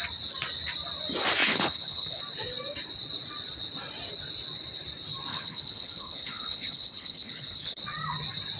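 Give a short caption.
Insects chirping in a steady, high, rapidly pulsing trill, with a few short sharp clicks scattered through it.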